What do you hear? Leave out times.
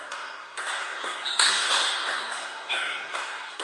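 Table tennis ball clicking off paddles and table in two fast rallies.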